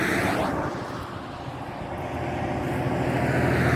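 Highway traffic: tyre noise of a vehicle going by at the start, then the low drone of an approaching tractor engine, growing steadily louder toward the end.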